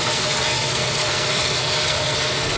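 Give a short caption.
Norfolk Southern diesel locomotive 2774 running with a double-stack container train: a steady rumble of engine and rolling wheels, heard from a car driving alongside.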